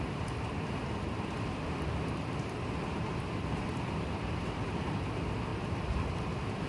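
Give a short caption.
Steady rain falling on paving stones and a lawn: an even, unbroken hiss with faint scattered drop ticks.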